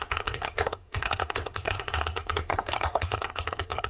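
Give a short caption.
Fast continuous typing on an Epomaker Brick 87 mechanical keyboard fitted with Epomaker Wisteria linear switches and PBT keycaps: a dense run of keystroke clicks.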